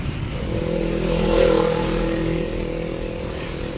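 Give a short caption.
Traffic passing close by: a truck goes past.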